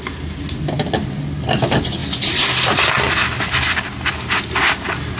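Pen writing a number on a sheet of paper: a few faint, short scratching strokes, the loudest about two to three seconds in.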